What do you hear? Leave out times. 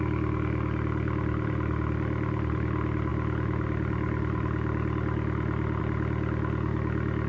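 2014 Fiat 500L's 1.4-litre turbocharged four-cylinder idling steadily at the tailpipe through a straight-piped exhaust, with both the rear muffler and the centre resonator removed.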